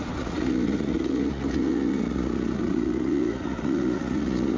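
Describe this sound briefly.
Dirt bike engine, heard close from onboard, revving up and down with the throttle as it is ridden over uneven trail. The pitch rises and falls constantly.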